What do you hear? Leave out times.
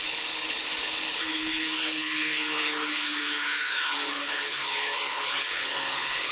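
Makita angle grinder with a thin cut-off disc cutting along a line through corrugated sheet metal.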